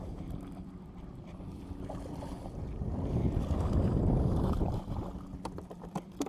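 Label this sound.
fish splashing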